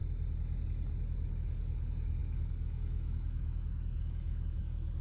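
Diesel engine of harvest machinery idling steadily: a low, even rumble.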